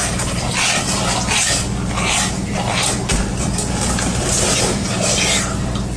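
A metal spoon stirring sugar syrup in a stainless steel saucepan, scraping against the pot in a steady rhythm of about one stroke every three-quarters of a second, easing off near the end.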